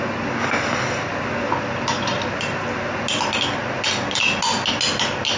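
A spoon clinking and scraping against a small glass jar while pesto is scooped out of it: a few scattered taps at first, then a run of quick clinks, several a second, from a little before halfway on.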